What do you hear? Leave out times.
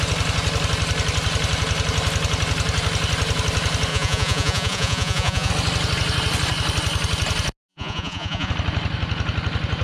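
Two-wheel hand tractor's single-cylinder diesel engine running steadily under load, with a fast, even chugging, as its cage wheels churn through a flooded rice paddy while plowing.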